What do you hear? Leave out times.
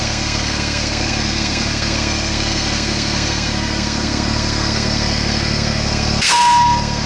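Compact tractor engine idling steadily.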